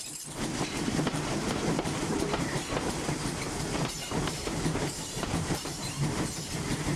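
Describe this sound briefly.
Steam tank locomotive working steadily as it hauls the train, heard from an open carriage window just behind it: the engine's steam and exhaust mixed with wheels running on the rails and wind rush, at an even level throughout.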